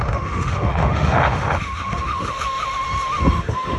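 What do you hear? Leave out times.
Pro Boat Sonic Wake 36 RC boat's brushless electric motor and drive whining at speed across the water.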